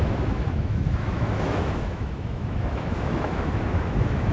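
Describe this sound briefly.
Small waves breaking and washing up a sandy beach.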